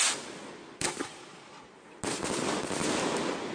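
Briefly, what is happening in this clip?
A 49-shot, 30 mm firework cake (Blue Box TXB896) firing in quick succession: a dense run of launch thumps and crackling bursts.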